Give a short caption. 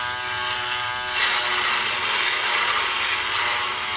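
Remington Wetech PF7580 electric foil shaver running with a steady buzz as it is moved over the stubble on the cheek and jaw, shifting a little in tone now and then as the head moves.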